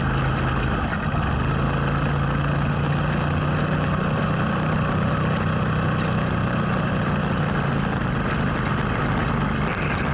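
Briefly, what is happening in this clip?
Vehicle engine running steadily while driving along a gravel forest track.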